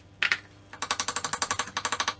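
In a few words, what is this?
ratchet wrench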